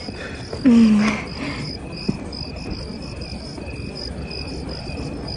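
Crickets chirping steadily in the background, a faint high chirp repeating a couple of times a second over a thin steady trill.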